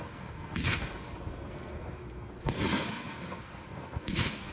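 A 12-shot RGS 'Wolfman' firework cake firing three shots, each a sharp bang from a shell bursting, followed by a short fading tail. The shots come roughly one and a half to two seconds apart.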